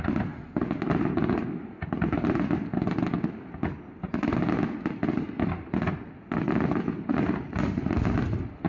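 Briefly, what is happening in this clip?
Aerial fireworks display: a rapid barrage of shell bursts, many bangs overlapping with crackle, broken by a few brief lulls.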